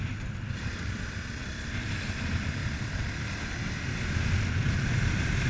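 Honda CBR250R's single-cylinder engine running steadily as the motorcycle rides along, with wind noise on the microphone.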